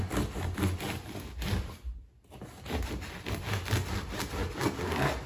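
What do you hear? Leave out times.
A bread knife sawing back and forth through the crust of a homemade sourdough loaf on a wooden cutting board: quick, repeated scraping strokes in two bouts.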